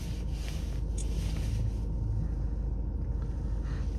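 Diesel engine of a VW Passat CC (CBB 2.0 TDI) idling steadily, a low rumble with a fast, even pulse, heard from inside the cabin.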